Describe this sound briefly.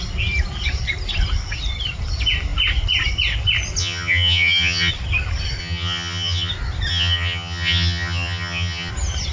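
Oriental magpie-robin singing.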